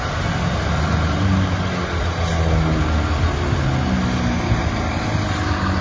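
Fire engine's engine idling with a steady low hum.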